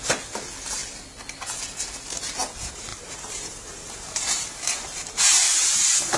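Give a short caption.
Packaging being handled: a cardboard box and a polystyrene foam tray and lid rubbing, scraping and sliding, with scattered light knocks and clicks.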